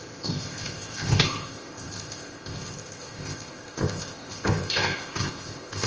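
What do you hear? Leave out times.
Soft, wet bael (wood apple) pulp being rubbed across a stainless steel hand grater over a steel bowl in short, irregular scraping strokes, working the pulp off the seeds and fibres.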